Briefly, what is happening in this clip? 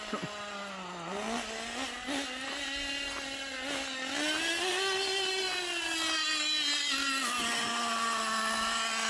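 Small two-stroke engine of a fuel-powered RC truck running at a high pitch, revving up and down again and again as it is driven.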